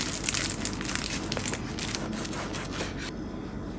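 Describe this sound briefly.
A few light clicks.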